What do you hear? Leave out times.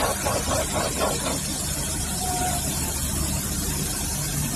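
Powder filling machine running as it fills a bag.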